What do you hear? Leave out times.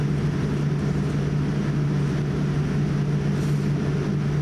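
Steady cabin noise inside a Boeing 787-8 as it taxis: a constant low hum with an even rush above it.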